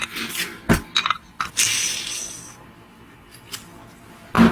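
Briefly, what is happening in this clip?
Metal parts of a Siemens angle grinder being handled during reassembly.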